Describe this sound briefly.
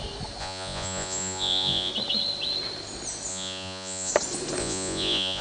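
Birds singing in short, repeated high chirping phrases over faint outdoor background noise.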